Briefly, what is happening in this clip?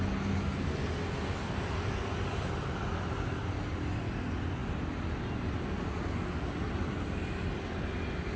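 Steady city road traffic.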